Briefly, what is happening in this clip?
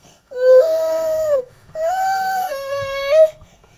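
Infant crying.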